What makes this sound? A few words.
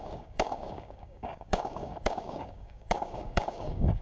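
pistol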